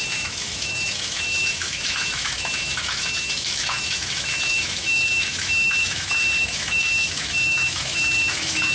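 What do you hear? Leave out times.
Jets of water from a jet boat's bilge pump outlets splashing steadily onto pavement, a continuous hiss of falling water.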